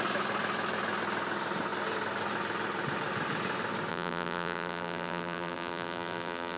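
John Deere 5310 tractor's three-cylinder diesel engine running steadily while it drives the front loader's hydraulics to raise the boom.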